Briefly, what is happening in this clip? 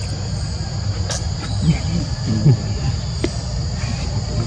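Insects chirring in a steady, high-pitched drone, with a low rumble underneath.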